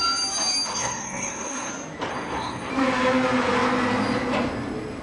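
Freight train of tank wagons, its wheels squealing and screeching on the rails as it moves slowly. High squeals set in suddenly at the start, and a denser, grinding screech follows about two and a half seconds in.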